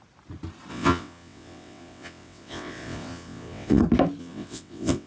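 Handling noise from an iPad being moved and propped up against a box: a few knocks and rubs, with the loudest cluster of knocks about four seconds in and a single knock near the end.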